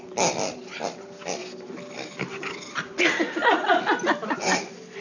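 Small white dog nosing and mouthing a rubber pig toy, making dog noises as it plays. About three seconds in comes a louder run of short pitched sounds lasting over a second.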